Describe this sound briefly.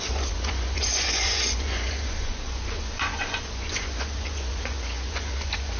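A person eating stir-fried udon noodles.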